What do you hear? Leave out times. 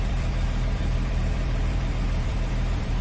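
Scania S tractor unit's engine idling steadily, an even low drone.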